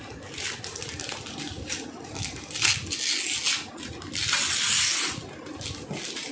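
Gift-wrapping paper being torn and crinkled by hand as a present is unwrapped, with two longer ripping tears about three and four and a half seconds in.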